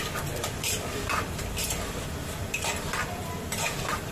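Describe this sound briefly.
Metal spoon stirring cauliflower and peas in an aluminium pressure cooker, scraping the pot with irregular clinks of spoon on metal.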